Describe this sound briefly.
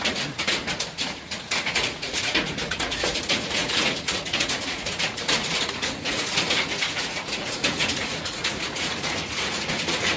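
Hailstorm: a dense, steady clatter of many hailstones, some of them big, striking wet gravel and concrete.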